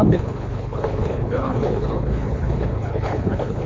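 A vehicle's engine running with a steady low hum as it moves slowly along a rough dirt track. A voice is heard briefly at the start and faintly again near the middle.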